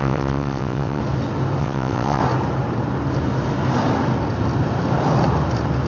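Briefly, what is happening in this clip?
Steady road and engine noise heard from inside a moving car, a low hum under tyre rush.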